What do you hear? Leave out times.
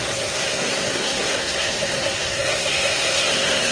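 Electric drill running at a steady speed, spinning a power-tool motor armature while a file edge is held against its badly worn copper commutator to re-true the surface, with a thin high whine that wavers slowly in pitch.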